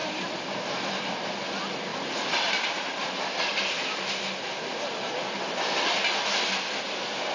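Steady running noise inside an ED9M electric suburban train at speed, with wheels clacking over rail joints and brief louder rushes as the wagons of a freight train pass close alongside.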